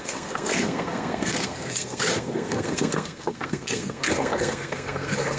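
A wooden levelling board being dragged over loose gravelly soil, making a series of irregular scrapes with stones knocking.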